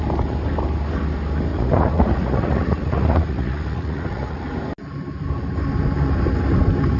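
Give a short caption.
Snowmobile engine running steadily as the sled rides along a snowy trail, with wind buffeting the microphone.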